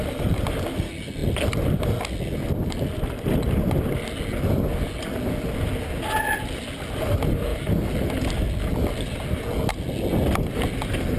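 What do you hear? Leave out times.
Mountain bike riding fast down a dirt singletrack: a steady low rumble from the tyres on dirt and rock, with frequent rattles and knocks from the bike jolting over bumps, heard from a camera riding on the bike or rider.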